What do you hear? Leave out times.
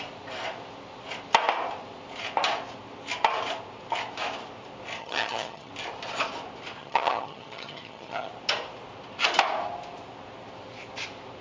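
A 2-inch air-powered mini sander running steadily on steel weld seams with a wavering whine.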